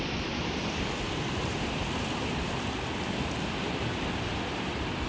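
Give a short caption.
Steady rushing wash of surf, with shallow waves running up onto a sandy beach.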